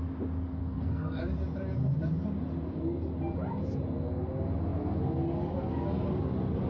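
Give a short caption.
Inside a city bus.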